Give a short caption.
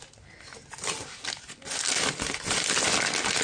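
Plastic packaging and bubble wrap crinkling as they are handled by hand.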